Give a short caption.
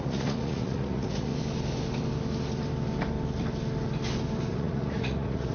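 Diesel railcar's engine running steadily, heard from inside the carriage as the train rolls slowly through a station, with a steady hum and a few light clicks and knocks from the running gear.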